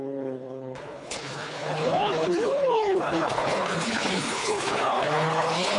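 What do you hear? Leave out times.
Turbocharged four-cylinder World Rally Cars at full throttle on tarmac stages. The engines rev hard and shift through the gears, their pitch climbing and dropping as each car passes close by. Several separate passes are cut together.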